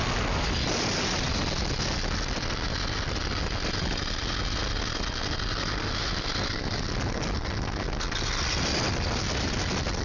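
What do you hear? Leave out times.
Motorcycle riding along a road, its engine noise mixed with a steady rush of wind on the microphone.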